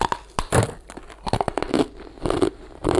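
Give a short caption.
Close-miked biting and chewing of hard freezer frost chunks.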